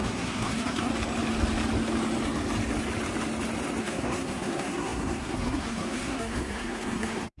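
Water gushing hard out of a solar-powered tubewell's discharge pipe, over the steady hum of the running pump. The sound cuts off suddenly near the end.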